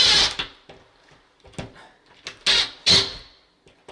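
Cordless driver spinning a drywall screw out of the wall in short trigger bursts: one at the start, then two more quick runs about three seconds in.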